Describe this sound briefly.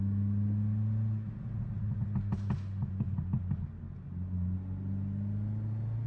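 Hyundai i30 N's turbocharged 2.0-litre four-cylinder engine and exhaust heard from inside the cabin while driving, the engine note rising in several pulls with short dips between them.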